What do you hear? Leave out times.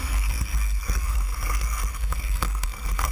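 Wind buffeting the microphone of a mountain bike's mounted camera during a fast descent. The bike rattles and clatters steadily as it runs over a dirt trail.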